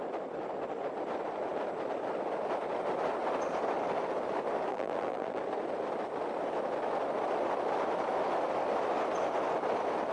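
Steady rushing tyre and wind noise of a Hyundai Genesis Coupe being driven at speed, swelling slightly partway through, with no clear engine note standing out.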